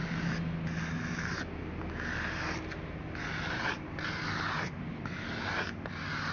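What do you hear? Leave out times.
Rough rubbing strokes, one after another at an uneven pace, over a low steady hum: an unidentified mystery sound.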